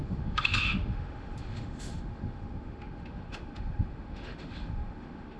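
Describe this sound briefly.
Small metallic clicks and clinks of engine parts and hand tools being handled in an engine bay.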